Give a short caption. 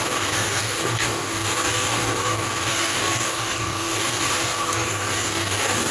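Small electric cement mixer running, its drum churning a wet concrete mix with a steady motor hum and a constant clatter of gravel knocking inside.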